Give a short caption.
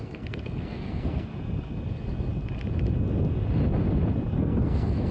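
Wind buffeting the microphone of a camera on a moving chairlift.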